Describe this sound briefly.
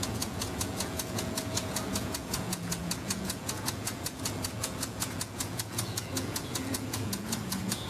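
Gravure printing machinery running steadily.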